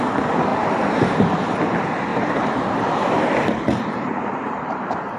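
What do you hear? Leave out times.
Road traffic from cars on the adjacent street, a continuous rush of tyres and engines.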